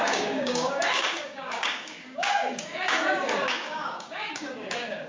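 A congregation clapping in scattered, irregular claps, with voices calling out among them. The clapping and calls die down toward the end.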